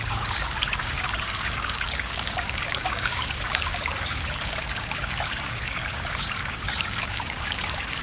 Ahrensfelder Berge, Deutschland - river Wuhle flow
river Wuhle near Ahrensfelder Berge
(SD702, SL502 ORTF)